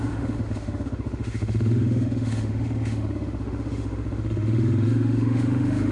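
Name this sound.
motorcycle engine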